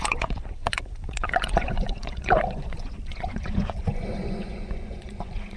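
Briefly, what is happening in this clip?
Underwater water noise heard through a camera housing: a low steady rumble.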